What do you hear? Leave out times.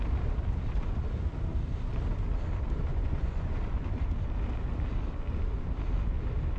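Wind buffeting an action camera's microphone during a fast mountain-bike descent on a dirt trail, mixed with tyre noise on the loose surface and short knocks and rattles from the bike.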